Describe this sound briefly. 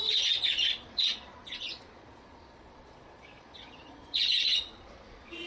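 Caged budgerigars chirping and squawking: short, harsh, high calls repeated in quick runs, with a few brief lulls.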